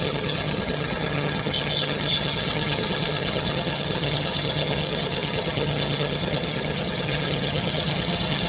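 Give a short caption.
Two-wheel walk-behind power tiller's single-cylinder diesel engine running under load with a fast, even beat as it drives through flooded paddy mud.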